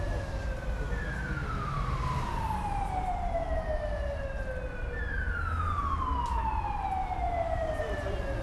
budapest, ferenc körut, police siren
noon at the main ring street of pecs, a police car with siren passing by
international cityscapes and social ambiences